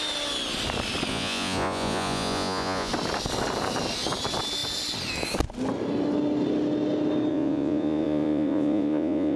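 WEN 5662 13.5-amp electric snow thrower running, its motor humming steadily while the auger churns and throws heavy snow with a gritty rush. About five and a half seconds in there is a sharp knock; after it the sound turns muffled and the motor hum carries on steadily.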